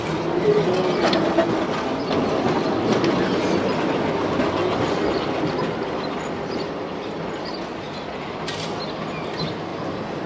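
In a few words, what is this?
tram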